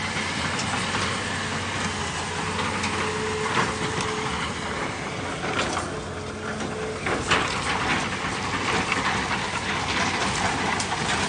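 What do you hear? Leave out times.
Hitachi EX200 hydraulic excavator's diesel engine running steadily.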